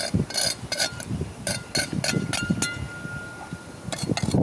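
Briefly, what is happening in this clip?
A quick run of hard clicks and clinks, several leaving a short high ringing note.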